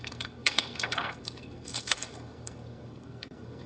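A quick run of small clicks and rattles from handling the black plastic film reel and developing tank, dying away about two seconds in, over a steady low hum.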